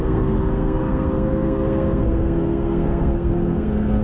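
Sport motorcycle engine running at steady revs at highway speed, with wind rushing over the microphone. Its pitch shifts slightly about three seconds in.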